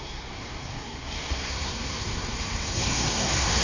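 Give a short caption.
Airbus A321neo's Pratt & Whitney PW1100G geared turbofans at takeoff thrust as the jet rolls past on its takeoff run.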